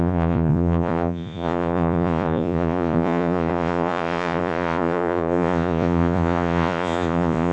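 Wind buffeting the microphone of a camera riding on a moving vehicle, over road and traffic noise, with a short lull about one and a half seconds in. Faint high beeps sound briefly twice.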